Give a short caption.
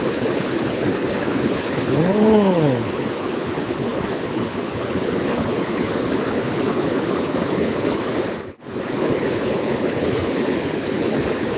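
Steady rushing of a small rocky stream's white-water rapids.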